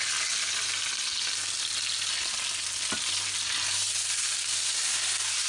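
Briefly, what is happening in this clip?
Pork joint searing in a hot frying pan.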